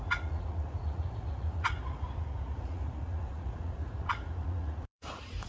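Wild turkey toms gobbling: three short, sharp gobbles about one and a half to two and a half seconds apart, over a steady low rumble. The sound cuts out briefly near the end.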